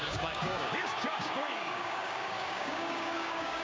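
Live basketball game sound in an arena: crowd noise with sneakers squeaking and the ball bouncing on the hardwood court during a fast break to the basket.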